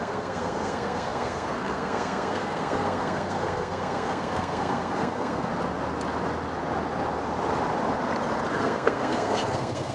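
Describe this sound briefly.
Street traffic and wind on the microphone of a moving bicycle's camera: a steady rush of noise.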